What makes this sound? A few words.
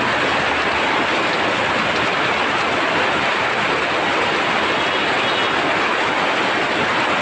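rain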